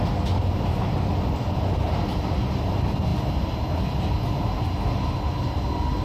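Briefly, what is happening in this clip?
Cabin noise inside a Kawasaki–CSR Sifang C151B electric train running on elevated track: a steady rumble of wheels on rail.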